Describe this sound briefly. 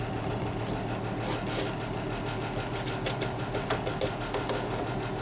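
A steady low mechanical hum with a few faint light ticks.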